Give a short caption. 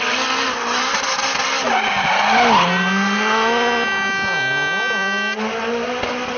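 Hill-climb race car's engine revving hard, its pitch climbing and dropping again and again through gear changes and lifts, with tyres squealing and skidding as it slides through the bends, leaving tyre smoke.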